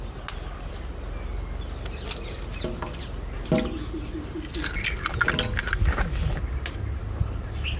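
Eggs cracked open one after another with a knife: separate sharp taps of the blade on the shells, with a quick cluster of cracks and clicks about halfway through.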